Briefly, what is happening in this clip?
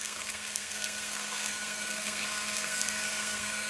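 Small electric motor on a toy tractor whining steadily as it drives a rubber-band belt to a miniature water pump, with water splashing out of the pump's spout and running along a channel.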